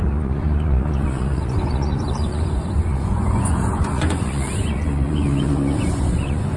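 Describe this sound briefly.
Steady low outdoor rumble.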